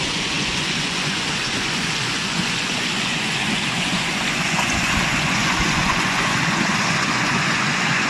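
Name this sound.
stream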